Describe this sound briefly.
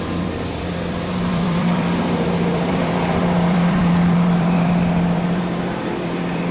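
CrossCountry Class 170 Turbostar diesel multiple unit moving past under power, its underfloor diesel engines running loud and steady.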